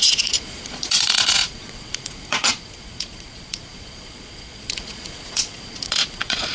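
Galaxy Pegasus W105R2F Beyblade being twisted apart by hand: its plastic and metal parts clicking and scraping against each other in irregular bursts. There is a dense run of clicks at the start, a longer scraping rattle about a second in, and scattered single clicks after that.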